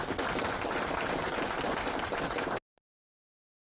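Audience applauding, a dense clatter of many hands clapping that cuts off abruptly about two and a half seconds in.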